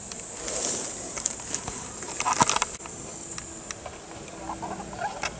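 Footsteps and rustling through grass as someone walks, heard as irregular light patter, busiest in the first half. A steady high chirr of insects runs behind.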